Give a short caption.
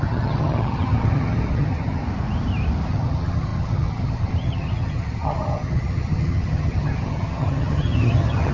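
Street traffic ambience: a steady low rumble of road traffic.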